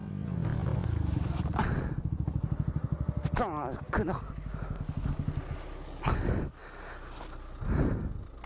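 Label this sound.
motorcycle engine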